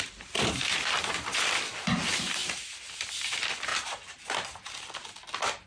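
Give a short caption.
Scissors snipping through stiff brown kraft pattern paper in a run of short cuts, with the paper rustling and crinkling as it is turned and held.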